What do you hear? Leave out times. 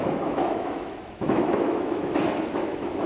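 Stacked boxes being pushed and shifted at the base of a tall tower, a series of low rumbling thuds that each ring on in a large empty hall.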